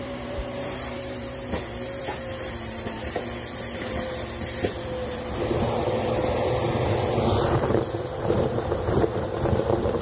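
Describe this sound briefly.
Vacuum cleaner running with a steady motor whine as its bare hose end sucks up a crunchy mix of glitter, sequins and confetti from carpet.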